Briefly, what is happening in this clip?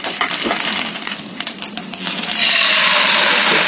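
Crepe batter sizzling in a hot oiled nonstick frying pan.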